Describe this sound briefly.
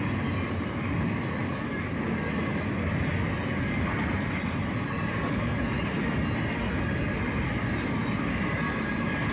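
Double-stack intermodal well cars of a Canadian National freight train rolling past at close range: a steady, loud rumble and clatter of steel wheels on the rails.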